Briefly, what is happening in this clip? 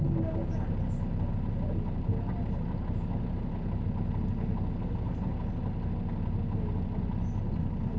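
Inside a 2014 Mercedes-Benz Citaro C2K city bus on the move.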